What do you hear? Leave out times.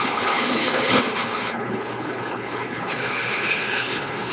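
Turning gouge cutting the inside of a spinning oak bowl on a wood lathe: a scraping hiss that comes in passes, over the steady hum of the lathe motor.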